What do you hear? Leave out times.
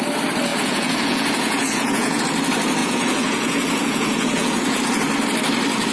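Engines of portable drum concrete mixers running steadily.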